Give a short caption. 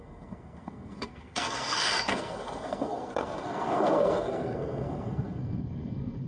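Skateboard wheels rolling on pavement, broken by several sharp clacks of the board hitting the ground.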